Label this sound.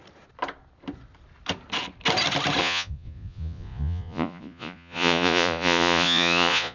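cordless drill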